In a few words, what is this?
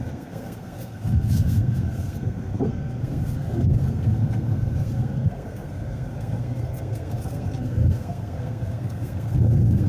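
car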